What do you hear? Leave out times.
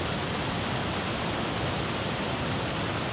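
Small forest waterfall rushing steadily over boulders: a loud, even roar of white water.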